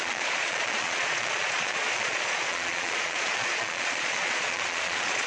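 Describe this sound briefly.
Steady rain falling on leaves, grass and the surface of a small garden pond, an even hiss without a break.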